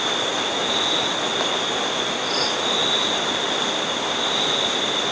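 Night insects chirring in a steady, high, continuous drone that swells and eases every couple of seconds, over a faint hiss.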